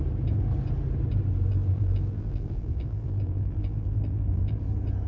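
Semi-truck cab interior while driving: a steady low drone of the truck's engine and road noise, with faint light ticks now and then.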